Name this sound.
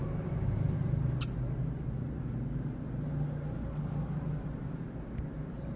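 lovebird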